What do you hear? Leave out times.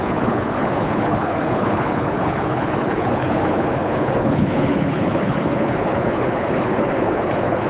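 Gallus Labelfire hybrid UV inkjet label press running a print job: a steady, loud mechanical noise.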